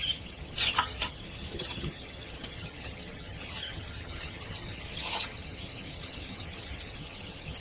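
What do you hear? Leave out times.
Lump charcoal clinking and clicking in a metal fire pit as a hand moves the pieces and tucks wood splinters in among them to get the fire going, in a dozen or so scattered sharp clicks.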